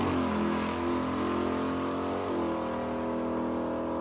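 Drag car engine running at low, steady revs after the revs fall away at the start, with a slight dip in pitch about two and a half seconds in.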